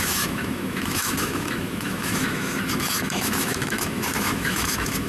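Handling noise of a camcorder being picked up and moved around: irregular scrapes, rustles and small knocks against the microphone.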